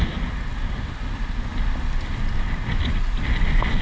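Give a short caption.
Wind buffeting the microphone of a camera riding on a moving bicycle, a steady rumble over the noise of the bike rolling on pavement.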